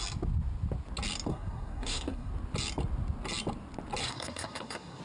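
Ratcheting spanner turning the nut of a homemade bolt-and-socket bush press, clicking in a burst on each return stroke about every three-quarters of a second as the press pushes a rubber suspension bush into the trailing arm. Near the end the clicks come quicker and lighter.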